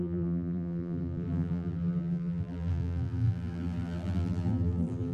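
Classic car engines running at low revs, their note shifting slightly up and down in pitch.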